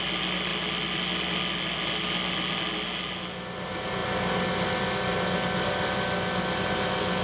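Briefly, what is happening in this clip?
Belt-driven spindle of a CNC-converted G0704/TM20VL benchtop milling machine, turning at about 3,100 RPM, with an end mill cutting aluminium in a steady roughing pass.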